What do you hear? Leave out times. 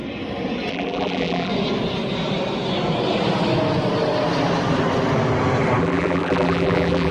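A 350 small-block V8 pickup engine running steadily under an open hood, with no revving.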